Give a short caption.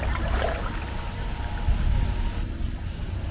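Kayak paddle strokes dipping and splashing in calm river water a few times, over a steady low hum.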